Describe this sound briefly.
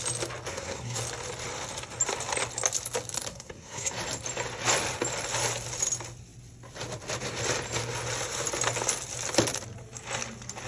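Broken ceramic tile and china shards clinking and rattling against each other as a gloved hand stirs and sifts through them in a plastic tub, with a few short pauses.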